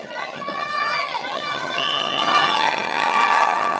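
Crowd of spectators yelling and cheering during a football play, several high voices holding long shouts over one another, growing a little louder as the play goes on.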